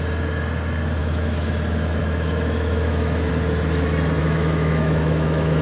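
Kubota DC-70 Plus combine harvester's diesel engine running steadily, with a steady higher tone joining the low hum about halfway through.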